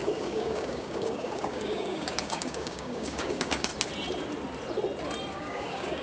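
A flock of domestic pigeons cooing steadily at close range while they feed. A run of sharp clicks comes between about two and four seconds in.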